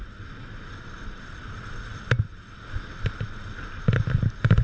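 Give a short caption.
Snowboard sliding and carving down a snow slope: a steady hiss and scrape of the board on the snow, with low wind rumble on the microphone.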